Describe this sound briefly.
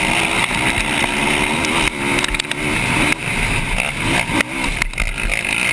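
Yamaha YFZ450R quad's single-cylinder four-stroke engine racing at full throttle, its pitch climbing and dropping as the rider works through the gears and corners, with other racing ATV engines around it. The sound is picked up from the rider's helmet.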